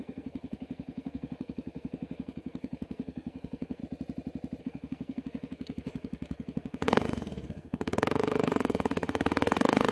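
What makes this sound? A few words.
motorcycle engine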